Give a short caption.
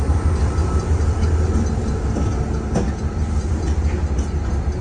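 Freight train of open hopper cars rolling past close by: a steady heavy rumble of steel wheels on rail with scattered clacks and squeaks.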